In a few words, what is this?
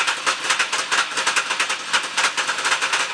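engine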